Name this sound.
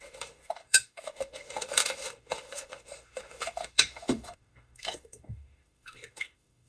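knife chopping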